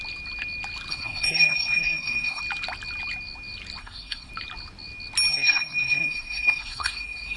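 Tingsha cymbals struck together twice, about four seconds apart, each strike ringing on in a long high tone that never quite dies away. Under them runs a faint scatter of trickling, downward-sliding sounds like dripping water.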